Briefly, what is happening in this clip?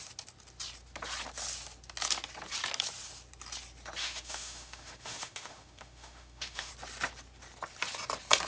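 Paper pages of a handmade journal being turned by hand, one after another: faint, irregular rustling and flapping of stiff, stained paper, with sharper flips now and then.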